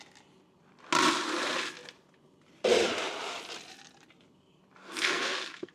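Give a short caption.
A red plastic scoop digging into a bucket of dry kibble.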